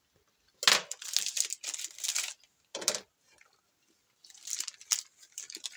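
Loud crinkling and crunching close to the microphone, in a burst of about two seconds and then a shorter one. Scattered lighter clicks and rustles follow near the end as a metal box grater is picked up over a glass dish.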